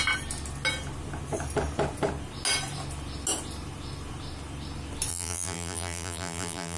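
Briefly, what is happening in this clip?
Silicone spatula stirring and scraping thick almond paste in a non-stick pan, with a few sharp clicks of utensils against the pan as ghee is spooned in. Later comes a run of soft, quick ticks as the stirring goes on.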